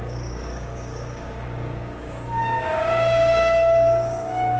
Hinookaissaikyōdanichō, Yamashina Ward, Kyoto, Japon - Kyoto Keage Hydroelectric Power Station
Kyoto (Japon)
Keage Hydroelectric Power Station